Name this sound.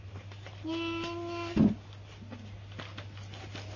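toy car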